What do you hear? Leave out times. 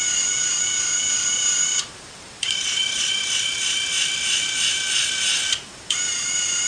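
Electric linear actuator adjusting the tension arm of a belt grinder: a steady high motor whine.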